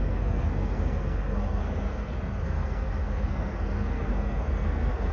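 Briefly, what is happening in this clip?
High-speed catamaran ferry running past close by: a steady low engine rumble with the rush of water from its hulls and wake.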